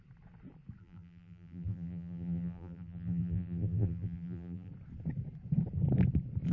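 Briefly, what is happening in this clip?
Water splashing at the surface.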